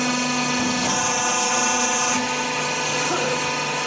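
Sheet-curving press for metal roofing sheets running, a steady machine hum with several held tones from its motor and pump. A hiss joins about a second in and stops about halfway through, as the press works the sheets.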